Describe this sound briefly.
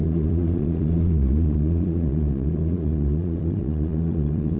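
Jet airliner's engines at takeoff thrust with runway rumble, heard inside the cabin during the takeoff roll.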